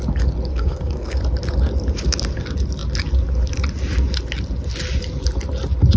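Chihuahua puppy gnawing a dried meat chew stick: faint, irregular clicking bites of teeth on the stick. A brief low sound about six seconds in.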